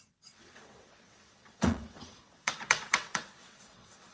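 Small hard objects handled on a tabletop: one thump about two seconds in, then a quick run of five or so light clicks and knocks.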